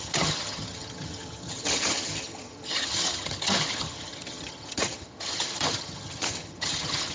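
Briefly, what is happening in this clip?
Machete chopping through dry banagrass canes, with dry leaves being torn away and rustling, heard as irregular sharp cracks and snaps between stretches of rustling.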